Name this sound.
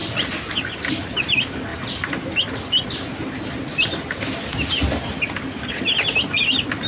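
chick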